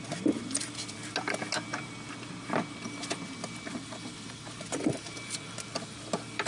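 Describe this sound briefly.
Steel bar clamps clinking and clicking at irregular moments as they are set along a freshly glued fretboard and tightened onto the neck blank.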